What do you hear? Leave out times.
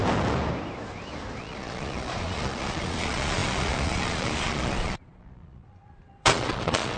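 Building implosions.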